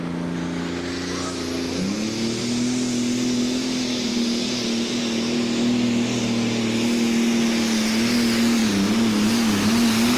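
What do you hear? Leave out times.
Turbocharged diesel pulling tractor at full throttle on a pull.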